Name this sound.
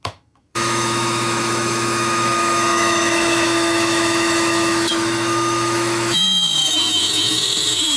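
power tool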